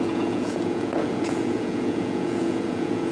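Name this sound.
plastic container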